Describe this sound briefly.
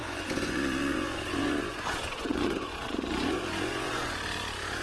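KTM EXC 300 two-stroke enduro engine revving up and down as the bike is ridden off-road.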